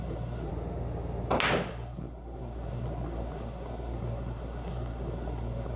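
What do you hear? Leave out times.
Pool shot on a pool table.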